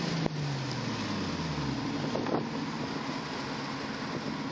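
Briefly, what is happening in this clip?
Audi S5's exhaust note heard from inside a following car.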